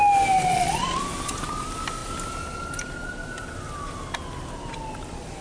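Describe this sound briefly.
Police SUV siren on a slow wail.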